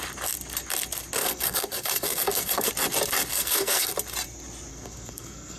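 A knife sawing back and forth through the toasted bread crust of a homemade bread pizza, a quick run of short strokes that stops about four and a half seconds in.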